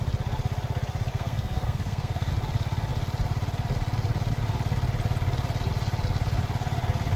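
Motorcycle engine running steadily at cruising speed, with road noise, heard from the rider's seat.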